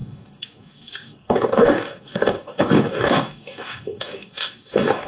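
Tape-wrapped cardboard box being pulled and torn open by hand: a run of crackling, rustling snaps that starts about one and a half seconds in and is loudest a little past the middle.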